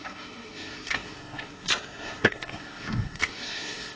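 Someone chewing juicy watermelon: a few scattered wet mouth clicks and smacks, with one dull low thump about three seconds in.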